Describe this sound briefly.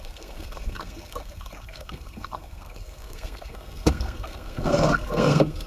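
Water rushing and lapping along a small sailboat's hull under sail, over a steady low rumble.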